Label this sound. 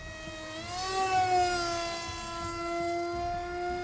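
RC airplane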